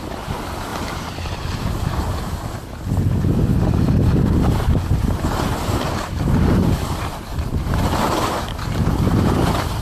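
Wind buffeting the microphone in swells as the skier moves downhill, with skis hissing and scraping over packed snow in surges.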